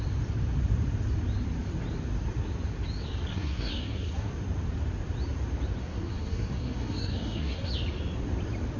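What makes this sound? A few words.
bird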